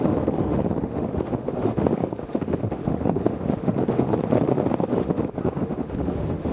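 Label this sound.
wind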